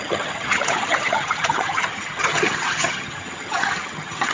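A hooked fish splashing at the pond surface as it is reeled in and lifted out: a string of short, irregular splashes, with two sharper ones near the end.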